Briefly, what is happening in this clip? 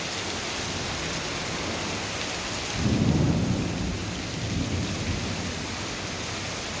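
A heavy rainstorm: the steady hiss of a downpour on clay roof tiles and a flooded street.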